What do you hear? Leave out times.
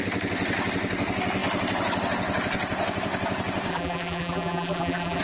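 Concrete mixer's engine running steadily at an even pitch.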